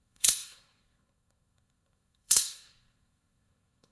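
Two sharp, loud percussive strikes about two seconds apart, each with a short ringing decay, played as accents within a contemporary accordion piece while the accordion rests silent.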